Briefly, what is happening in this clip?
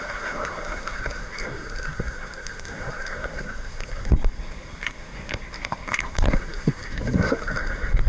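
Water sloshing and gurgling close to the microphone.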